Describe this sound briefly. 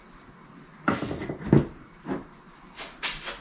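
Scattered light clicks and rustles of hands working in a car's engine bay.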